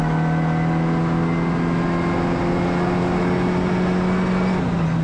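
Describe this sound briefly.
Renault Clio Rally5's turbocharged 1.3-litre four-cylinder engine, heard from inside the cabin, driven hard through the gears.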